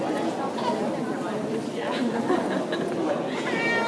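Indistinct chatter of many people talking at once, a steady murmur of overlapping voices with no words standing out. Near the end a brief high-pitched sound rises above it.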